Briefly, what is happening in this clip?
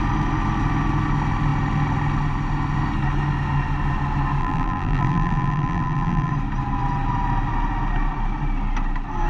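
Mercedes-Benz Vito van's engine running steadily while driving, with road noise.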